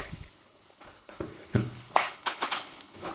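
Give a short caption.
Handling noises from a Revue Cockpit Sound 800 Super 8 camera and a Super 8 film cartridge: scattered clicks, knocks and rustling as the film compartment door is worked and the cartridge is handled.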